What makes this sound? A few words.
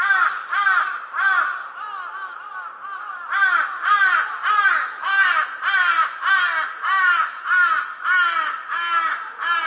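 bird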